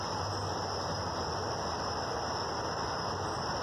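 Steady high-pitched chorus of night crickets over a faint even hiss.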